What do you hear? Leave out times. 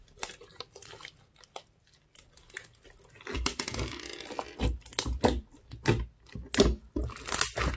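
Hands squeezing and stretching crunchy bead-filled slime: runs of sharp, wet crackles and pops.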